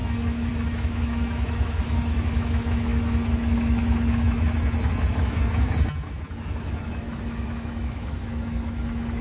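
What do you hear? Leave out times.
Alco C420 and MLW M420 diesel locomotives working a freight train past at close range, their 12-cylinder Alco 251 engines making a heavy, steady low rumble. Thin, high steel-wheel squeal sounds over it from the curved track.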